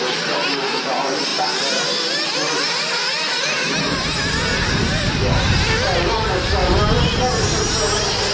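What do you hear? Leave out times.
Several nitro-engined RC off-road cars racing, their small high-revving engines whining up and down in pitch as they accelerate and brake around the track.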